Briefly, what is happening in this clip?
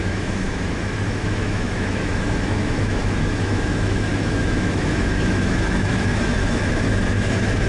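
Convenience-store room tone: a steady hum of refrigerated display cases and air conditioning, gradually growing louder.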